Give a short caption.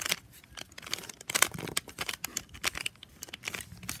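Plastic puzzle cube being turned by hand: an irregular run of sharp clicks and clacks as its layers are twisted.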